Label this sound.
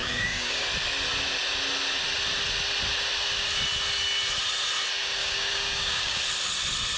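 circular saw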